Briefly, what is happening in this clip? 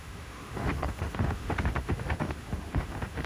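Tropical-storm wind gusting hard and buffeting the microphone in loud, irregular blasts.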